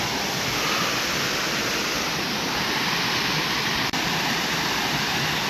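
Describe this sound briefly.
A waterfall's steady rushing water, an even wash of noise.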